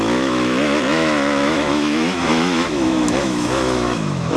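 Suzuki RM-Z250 dirt bike's single-cylinder four-stroke engine under changing throttle while being ridden on a trail. The pitch rises and falls again and again, then drops off near the end as the bike slows.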